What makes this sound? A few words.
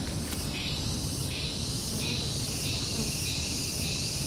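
insects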